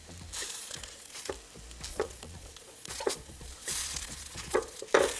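Mini pancakes sizzling in a small nonstick frying pan, with a chopstick tapping and scraping against the pan about every second as they are turned.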